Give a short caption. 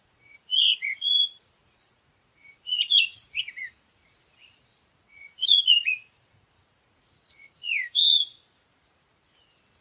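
Birds chirping.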